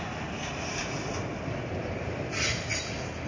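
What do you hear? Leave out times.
Empty autorack freight cars rolling slowly past on steel rails: a steady rumble of wheels on track.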